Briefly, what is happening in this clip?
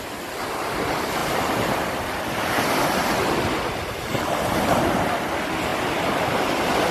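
Small sea waves breaking and washing up a sandy beach.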